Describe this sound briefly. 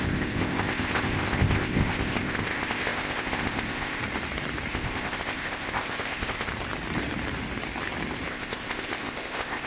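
Heavy downpour: rain falling in a steady, even hiss.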